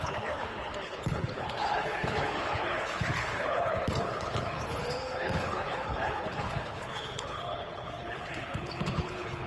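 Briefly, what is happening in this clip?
Indoor volleyball being played: the ball is struck by hands and arms and hits the court floor in a series of sharp slaps and thuds, mixed with players' shouted calls and chatter.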